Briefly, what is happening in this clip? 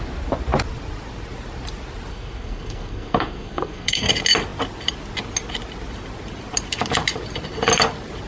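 Small plastic gears and metal housing parts of a vintage mixer's gearbox handled and fitted together by hand: scattered clicks and light clatter.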